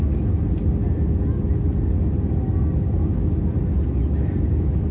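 Airbus A320 cabin noise on approach with flaps and landing gear down: a steady, loud low rumble of airflow and engines heard inside the cabin, with a faint steady hum.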